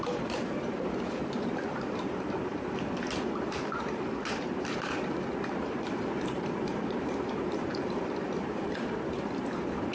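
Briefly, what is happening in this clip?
A plastic spoon stirring sugar into water in a drinking glass, with irregular light clicks as the spoon knocks against the glass, over a steady background hiss.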